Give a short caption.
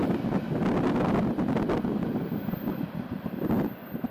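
Freight train of open-top gondola wagons rolling past. The wheels rumble and clatter over the rail joints.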